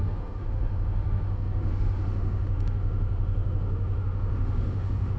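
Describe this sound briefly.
Honda motorcycle engine running under way, heard from a chin-mounted helmet camera.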